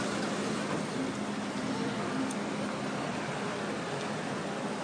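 Steady city street traffic noise with a faint, even low hum.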